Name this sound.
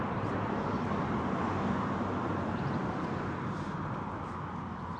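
vehicle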